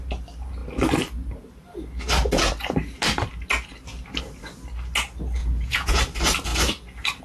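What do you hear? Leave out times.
A person eating close to the microphone: chewing, with scattered clicks of metal chopsticks and a spoon against ceramic bowls.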